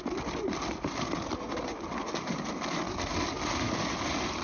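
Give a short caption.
Penny board's small wheels rolling over hail-strewn paving slabs: a steady rolling rumble with scattered clicks.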